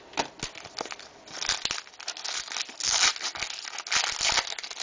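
A foil trading-card pack wrapper being torn open and crinkled by hand: a run of sharp crackles, with louder tearing bursts near the middle and again toward the end.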